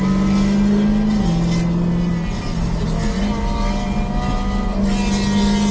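Supercar exhausts from a Ferrari 360 Spider and a straight-piped Porsche 911 GT3 RS cruising in convoy: a steady engine note that dips in pitch about one and a half seconds in and comes back up about three and a half seconds in, over road and wind noise.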